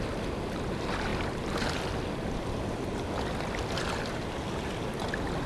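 Steady rushing of a fast-running river below an open dam, the water high.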